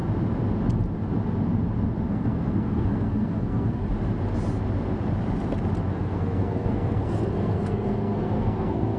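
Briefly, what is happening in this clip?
Inside a moving Audi car: steady engine hum and tyre rumble on a wet road. The engine note rises and falls a few times as the speed changes.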